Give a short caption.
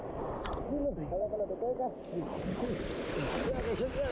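Fast, muddy river water rushing and splashing around an inner tube sliding down a rock chute, with a steady low rumble.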